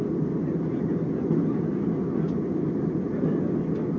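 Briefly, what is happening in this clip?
Steady, even cabin noise of an Airbus A321 airliner in cruise: a low drone of the engines and the air rushing past the fuselage, heard from a window seat.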